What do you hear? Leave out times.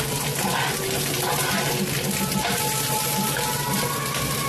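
Red bell pepper pieces sizzling in olive oil in a nonstick frying pan while a silicone spatula stirs and turns them, with scattered sharp knocks of the spatula against the pan.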